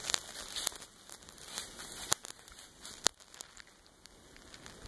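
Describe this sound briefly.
Irregular rustling and crinkling in short bursts.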